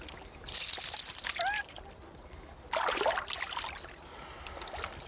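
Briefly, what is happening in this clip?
River water splashing and sloshing in irregular bursts as a monkey is scrubbed and bathed by hand in the shallows.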